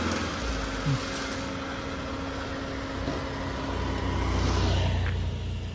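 A motor vehicle's engine, with the sound of a vehicle going past swelling to its loudest about four and a half seconds in over a steady low hum.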